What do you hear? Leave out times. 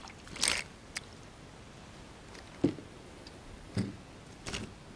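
Canoe paddling.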